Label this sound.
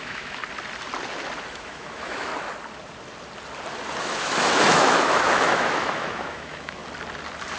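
waves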